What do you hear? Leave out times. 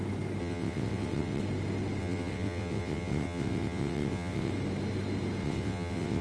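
ATR 72 turboprop engines and propellers heard from inside the passenger cabin in flight: a steady low drone with a faint high whine above it.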